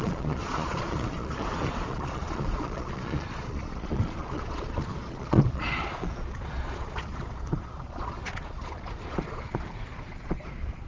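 Water swishing and lapping along the hull of a moving kayak on open sea, mixed with wind on the microphone. Small splashes and clicks throughout, and one sharper knock about five seconds in.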